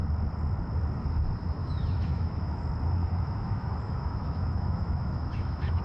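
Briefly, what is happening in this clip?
A steady, high-pitched insect buzz over a low, even rumble.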